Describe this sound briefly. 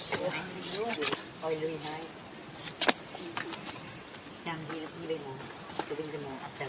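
Indistinct voices of people talking throughout, mixed with low wavering calls. A few sharp clicks.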